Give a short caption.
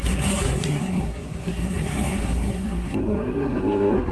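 Toyota Land Cruiser FZJ80's engine idling steadily.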